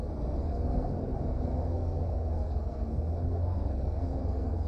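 Jeep engine running steadily at low speed as the vehicle wades through standing marsh water, a deep even rumble with a wash of noise over it.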